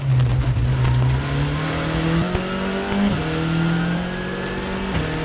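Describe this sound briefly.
Škoda rally car's engine heard from inside the cabin, accelerating hard up through the gears: the pitch climbs and drops back at each upshift, several times.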